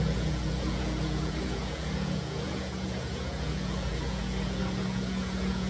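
Steady low hum with a faint hiss: the room tone of a quiet prayer hall. The reverberation of the imam's voice dies away at the very start.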